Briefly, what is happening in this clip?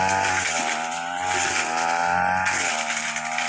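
Stihl backpack brush cutter running under load as it cuts grass and ferns.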